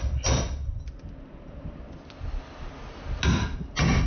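Hammer blows driving a pickle fork (ball joint separator) between the upper ball joint and the steering knuckle to break the stud loose: two sharp metallic strikes with a brief ring at the start, a pause of about two and a half seconds, then two more near the end.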